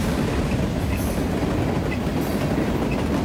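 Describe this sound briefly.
Steel wheels of a freight train's covered hoppers and tank cars rolling past at close range: a steady, loud rumble with repeated clicks of the wheels over the rail.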